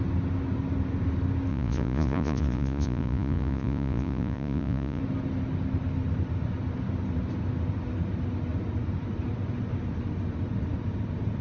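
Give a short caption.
Steady engine and road drone of a moving truck, with three short horn toots.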